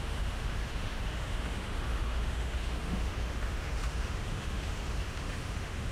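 Garden pond fountain spraying water that falls back and splashes into the pond: a steady splashing over a low rumble.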